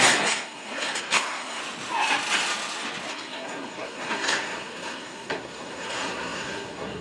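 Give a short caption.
A freight train of covered hopper cars rolling slowly past.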